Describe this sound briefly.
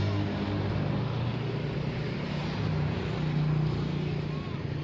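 Street traffic: motor vehicle engines passing and running close by, swelling and fading with pitch that shifts up and down.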